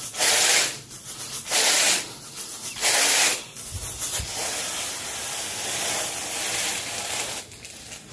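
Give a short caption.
Carpet grooming brush on a pole dragged back and forth through the carpet pile, a rhythmic scratchy rub with each stroke.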